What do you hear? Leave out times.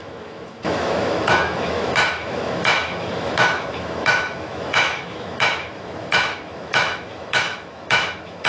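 Hand hammer forging a red-hot wrought iron and steel knife blade on an anvil.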